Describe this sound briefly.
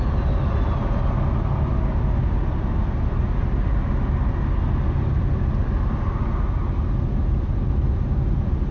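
Car driving: steady engine and road noise.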